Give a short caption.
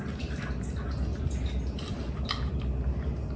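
Baby monkey chewing fruit: faint, wet smacking clicks, scattered and irregular.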